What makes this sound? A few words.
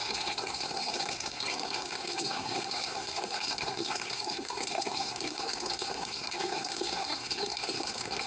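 draining water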